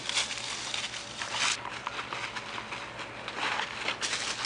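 Dogs' paws crunching and rustling through dry fallen leaves in irregular spells, with a quieter stretch in the middle.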